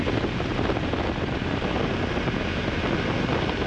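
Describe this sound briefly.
Honda Hornet 900's inline-four engine running steadily under way, mixed with wind rushing over the camera microphone.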